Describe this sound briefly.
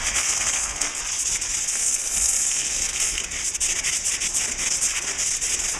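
Hand sanding of a fiberglass car hard top.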